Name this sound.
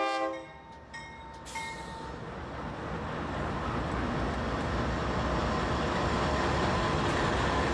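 freight train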